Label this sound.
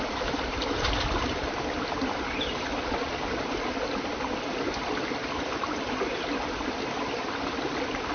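cleaver chopping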